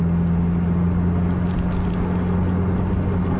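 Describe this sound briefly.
Car engine droning steadily, heard from inside the cabin while driving.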